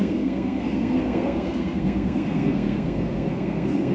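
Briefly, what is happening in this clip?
Steady running noise of the Argo Bromo Anggrek's stainless-steel passenger car in motion, heard from inside: an even low rumble from the wheels and the moving carriage.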